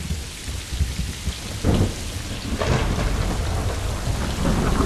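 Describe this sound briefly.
Steady rain with rolling rumbles of thunder that swell and fade several times.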